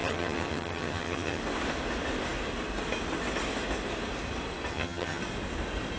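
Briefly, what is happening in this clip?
Double-stack intermodal well cars of a freight train rolling past: a loud, steady noise of steel wheels running on the rails, with a deep low rumble underneath.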